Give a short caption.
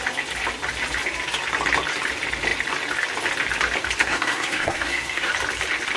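Coated chicken drumsticks frying in hot oil in a pan, a steady sizzle with many small crackles, as the pieces are turned with chopsticks.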